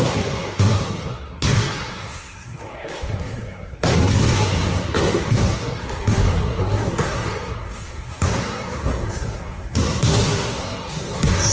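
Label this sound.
ball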